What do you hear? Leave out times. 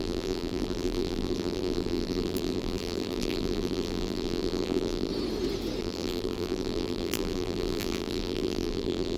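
Many domestic pigeons cooing together in a pigeon house, a dense, steady chorus, with scattered sharp clicks and some wing flapping.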